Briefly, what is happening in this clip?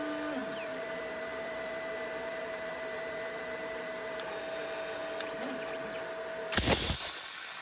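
Hynade CUT60DN plasma cutter on a CNC table: first a steady machine hum with a short motor whine as the torch is positioned.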